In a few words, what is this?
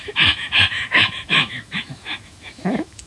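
baby laughter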